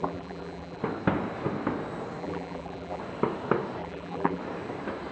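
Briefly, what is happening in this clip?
Distant fireworks going off in irregular, echoing bangs, several in quick pairs, over a steady background noise.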